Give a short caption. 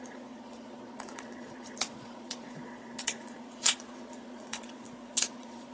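AA batteries being pressed one at a time into a plastic four-AA battery holder, giving irregular sharp clicks and light plastic taps.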